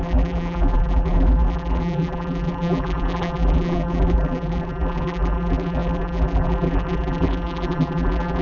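City traffic on a rain-wet road: tyres hissing on the wet surface over a steady low engine rumble from passing cars and a bus.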